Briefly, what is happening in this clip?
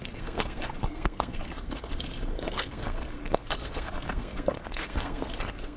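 Close-miked biting and chewing of coated jelly sweets: irregular mouth clicks and smacks that come and go throughout, over a steady low hum.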